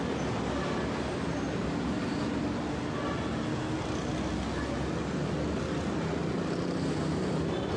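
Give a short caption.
Steady city street traffic noise heard from above, with a murmur of voices and occasional short horn toots.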